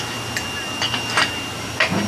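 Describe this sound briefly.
A ratchet wrench working bolts on an engine's cylinder head, giving sharp metallic clicks in irregular short runs, with the odd louder knock of steel on steel.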